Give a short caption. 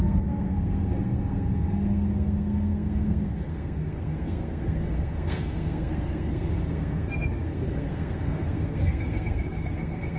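MAN ND323F double-decker bus running, its diesel engine drone under a whine that rises and falls with speed.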